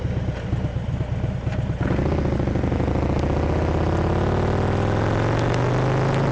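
Harley-Davidson V-twin engine pulsing at low revs, then accelerating about one and a half seconds in, its pitch climbing steadily as the bike pulls away.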